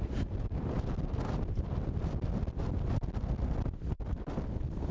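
Strong gusty wind buffeting the camera's microphone: a loud, low, unsteady rush that rises and falls with the gusts, dipping briefly about four seconds in.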